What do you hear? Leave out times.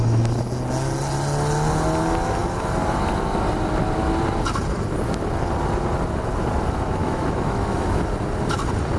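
KTM X-Bow's turbocharged Audi 2.0-litre four-cylinder engine, heard onboard, driven hard at track pace. Its pitch climbs and drops back at each gear change.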